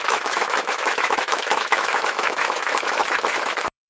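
Recorded applause, many hands clapping at a steady density, cutting off suddenly near the end.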